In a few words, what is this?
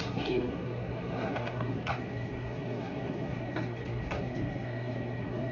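kitchen items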